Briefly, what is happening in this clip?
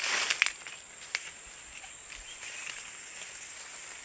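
Insects droning steadily at a high pitch.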